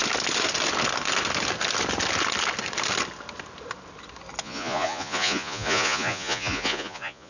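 A crinkly plastic chip packet being handled and rummaged in, a dense crackle, then chips crunched while being eaten about halfway through.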